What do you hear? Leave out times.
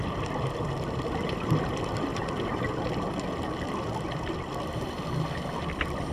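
Underwater ambience on a scuba dive: a steady bubbling wash of divers' regulator exhaust bubbles, swelling and easing.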